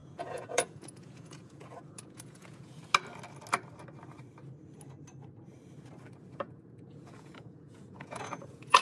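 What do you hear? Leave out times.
Steel parts and tools clinking and knocking as a mounting bracket is handled and fitted to the dozer's frame.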